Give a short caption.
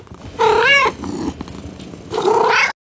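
A cat meowing over and over.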